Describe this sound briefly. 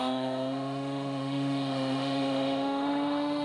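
BMW 3 Series (E36) rally car engine held at high revs, its note climbing slowly through a long pull.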